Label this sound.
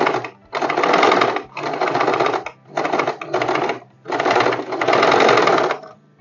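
sewing machine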